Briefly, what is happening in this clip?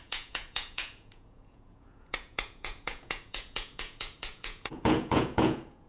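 Small hammer tapping a pin punch to drive the grip pin out of a Smith & Wesson 637 revolver frame.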